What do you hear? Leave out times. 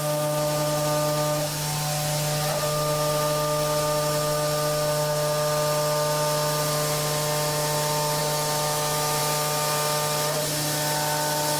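CNC vertical milling machine cutting a steel stamping die, its spindle running steadily with a continuous cutting hiss and several held whining tones.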